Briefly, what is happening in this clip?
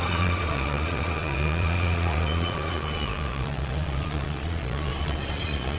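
Old electric tram passing at close range.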